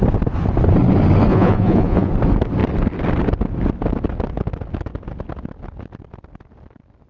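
Wind buffeting a camera mounted on the outside of a moving Jaguar XK8, with the car's road and engine noise underneath; the sound fades out steadily from about one and a half seconds in.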